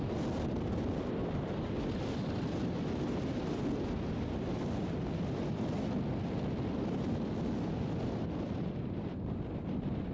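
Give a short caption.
Steady wind noise buffeting the camera microphone on a moving chairlift, a dull, even rush with no clear rhythm.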